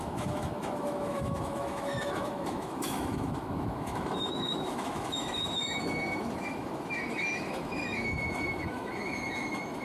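A rake of loaded ballast wagons rolling slowly through the yard, its wheels squealing in drawn-out high tones that change pitch several times, with scattered clanks and knocks from the wagons over the track.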